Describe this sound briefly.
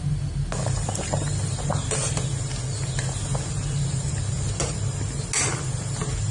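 Metal spatula stirring broth in a metal wok and knocking against its side. It gives a few light clicks.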